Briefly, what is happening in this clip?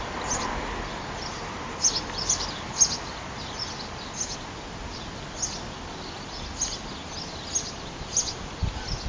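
A light propeller plane drones overhead for a moment before an abrupt cut.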